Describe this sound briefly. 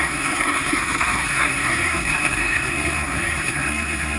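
Snowmobile engine running hard, heard close to its CVT clutches and drive belt.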